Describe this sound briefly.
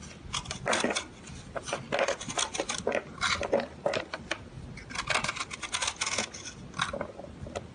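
A utility knife's snap-off blade carving into a dry, hard block of soap, crunching as chunks and crumbs break away.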